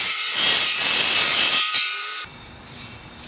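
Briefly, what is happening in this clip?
Angle grinder grinding the edge of thick steel angle iron, its motor holding a steady whine under the grinding.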